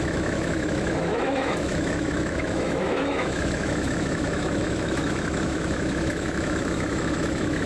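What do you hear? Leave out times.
Off-road 4x4 vehicle's engine running steadily under load while working through deep red-clay mud.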